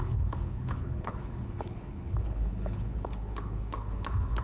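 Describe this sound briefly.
Footsteps on stone stairs.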